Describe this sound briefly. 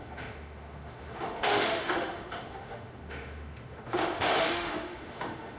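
Barbell loaded with bumper plates, worked through repeated power clean and jerk reps.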